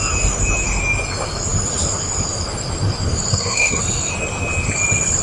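Insects chirring: several high, steady trills that overlap, each starting and stopping after about half a second to a second.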